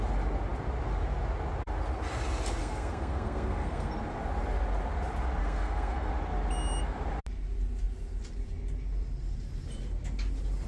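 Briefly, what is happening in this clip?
Deep, steady rumble of a BC Ferries vessel's engines and machinery heard from inside the ship, a constant loud drone.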